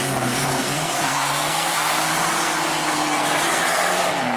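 Two tuned hatchbacks launching side by side off a drag-strip start line, engines revving hard as they accelerate away. The engine note climbs, holds, then drops near the end as a gear is changed.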